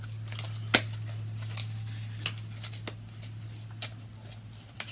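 Scattered small clicks and taps of cosmetics packaging being handled, the sharpest about a second in, over a steady low hum.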